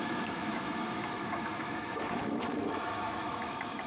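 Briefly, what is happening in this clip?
Black & Decker drip coffee maker running a cleaning brew of white vinegar: steady gurgling and bubbling as the heater pushes the liquid up through the machine, with a few louder spurts now and then.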